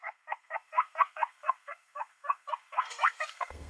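Guinea pig wheeking: a run of short, rising squeals, about four a second.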